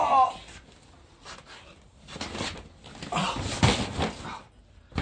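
A man's short strained groan as he hauls out a heavy cardboard box, followed a few seconds later by the cardboard box scraping and thumping as it is set down on the floor.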